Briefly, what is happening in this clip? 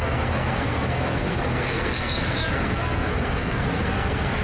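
Steady low rumble of outdoor background noise.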